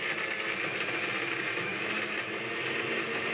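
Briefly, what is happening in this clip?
Countertop electric blender running steadily, grinding raw chicken chunks with ice cubes into a paste.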